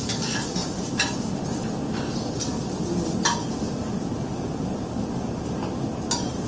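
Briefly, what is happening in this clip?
Metal tongs clinking against a sauté pan and plates, a dozen or so sharp clicks at uneven intervals, over the steady sizzle of vegetables in the pan.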